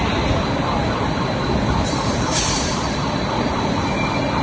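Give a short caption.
Steady factory din of a running steel coil colour coating line.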